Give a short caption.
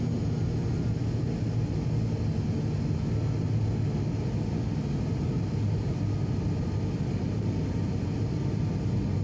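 Steady drone of an ATR 72-500's Pratt & Whitney PW127 turboprop engines and six-bladed propellers, heard from inside the passenger cabin during the climb. It is an even, low hum with a faint higher tone and no changes.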